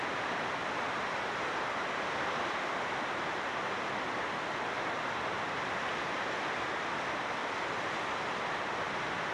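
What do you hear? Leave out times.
Steady rushing of river water over rapids, an even roar that does not change.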